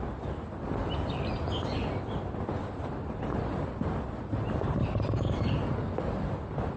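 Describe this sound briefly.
Footsteps walking at an even pace on a garden path.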